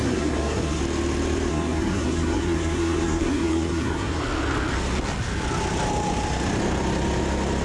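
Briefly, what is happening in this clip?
Go-kart engine heard from on board at racing speed, its pitch climbing as it accelerates and dropping back again several times as the kart laps the track.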